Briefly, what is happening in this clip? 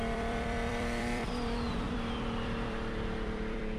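Car engine running under load at highway speed, its pitch climbing slowly.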